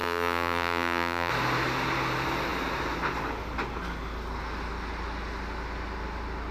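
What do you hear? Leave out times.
Heavy fire engine driving past close by.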